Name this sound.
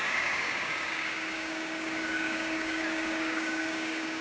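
jet engine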